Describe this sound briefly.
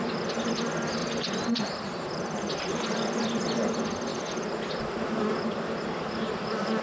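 Summer insect chorus in a flower field: crickets chirping in an evenly repeated series with stretches of a steady high trill, and a low buzz of bees or flies passing.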